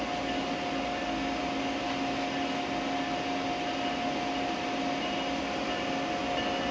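Steady electric hum and rumble of trains on an electrified main line, with faint high whining tones joining about five seconds in.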